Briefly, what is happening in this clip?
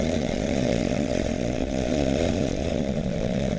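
Racing kart's Briggs & Stratton LO206 engine running steadily on track, heard low and muffled with little high end.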